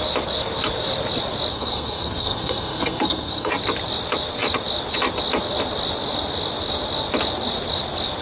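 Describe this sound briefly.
Steady high-pitched chorus of insects, with scattered sharp clicks and taps of a hand tool working on the metal door handle bracket of a car door.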